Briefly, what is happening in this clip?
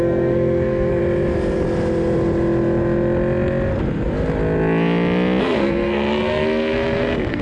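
Four-cylinder naked sport-bike engine at race pace, heard from an onboard camera and held at high revs.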